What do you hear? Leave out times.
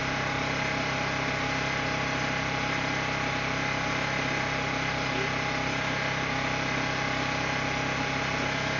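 An engine idling steadily, a constant drone whose pitch and level do not change.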